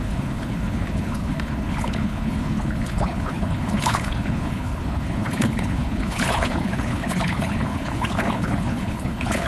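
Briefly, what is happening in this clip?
River water lapping and splashing lightly against a rocky bank in irregular small slaps, over a low steady rumble.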